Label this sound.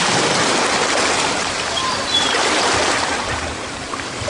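ocean waves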